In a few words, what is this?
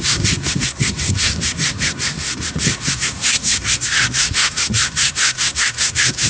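scrub brush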